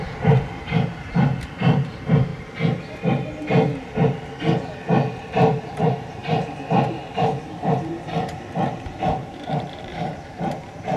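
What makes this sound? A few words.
model steam locomotive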